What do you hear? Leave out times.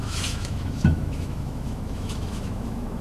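A metal differential cover being fitted by hand onto the axle housing.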